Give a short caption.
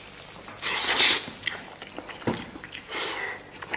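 Close-up eating sounds of a man biting and chewing braised beef knee bone, meat and tendon, with many short wet clicks and smacks.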